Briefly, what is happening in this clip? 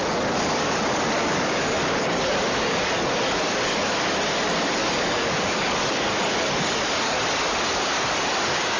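Fast-flowing river water rushing loudly and steadily, an unbroken wash of noise with no breaks.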